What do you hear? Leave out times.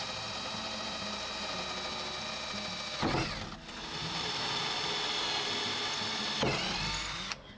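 Craftsman cordless drill running steadily as it bores into a wooden beam, with a high, even motor whine.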